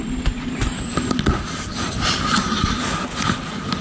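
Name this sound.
birds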